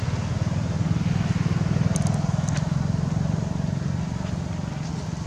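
Steady low motor-vehicle engine rumble that slowly fades, with a few faint high clicks about two seconds in.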